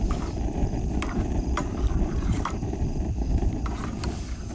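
A spoon stirring soup in a metal cooking pot, clinking against the pot about five times, over a steady low rumble.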